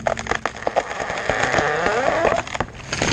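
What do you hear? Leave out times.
Spruce trunk's hinge wood cracking and splintering as the tree is pulled over: scattered snaps that quicken and grow louder into a dense run of cracking. Louder bursts of splintering and crashing follow as the trunk goes over and lands. The hinge was cut with a shark gill cut, which leaves about double the usual hinge wood.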